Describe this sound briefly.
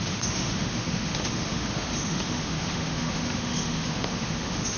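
Outdoor woodland ambience.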